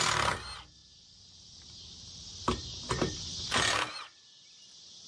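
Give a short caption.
Cordless power tool run in two short bursts, loosening the boat trailer's bunk bolts, with scattered clicks of metal tools on the frame between them. Insects chirp steadily in the background.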